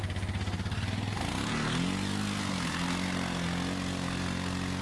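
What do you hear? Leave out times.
Yamaha Rhino side-by-side's engine revving hard over and over.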